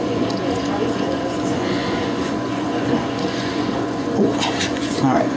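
Steady kitchen hum with faint soft handling sounds of a whole wheat tortilla being rolled up by hand around a bean filling, with a few small taps near the end.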